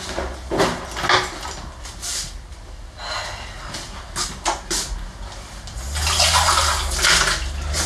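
Wall-mounted kitchen tap running for about two seconds near the end, water rushing into the sink. Before it come a few scattered knocks and clicks of things being handled, the loudest a sharp knock just over a second in.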